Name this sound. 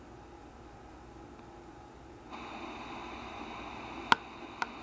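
radio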